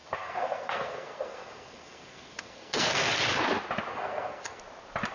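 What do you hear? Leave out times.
Rifle shots from a .308 Win Merkel Helix, each ringing out with a long echoing decay, at irregular intervals.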